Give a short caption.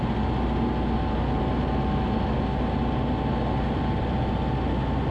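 Kubota M6060 tractor's diesel engine running steadily under load as it pushes snow with its front blade, with a steady whine above the engine sound.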